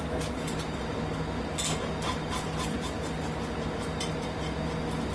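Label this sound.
knife scaling fish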